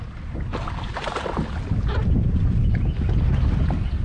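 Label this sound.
wind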